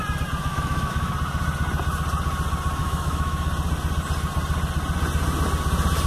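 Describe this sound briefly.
Ural sidecar motorcycle's flat-twin engine running off-road.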